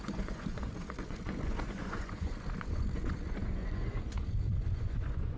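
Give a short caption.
Mountain bike descending a rough, rocky trail: tyres rolling over stones, with scattered sharp rattles and clicks from the bike.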